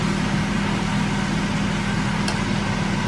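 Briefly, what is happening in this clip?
Chow mein noodles sizzling in a nonstick frying pan as they are stirred, a steady hiss over a steady low hum, with a couple of faint clicks of the utensil against the pan.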